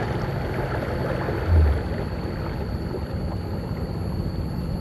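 Steady rush of river water flowing around a kayak.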